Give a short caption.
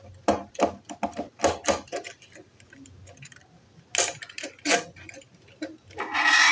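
Irregular light clicks and taps of a small screwdriver working a screw into a plastic Plarail toy locomotive body, with the plastic parts knocking as they are handled.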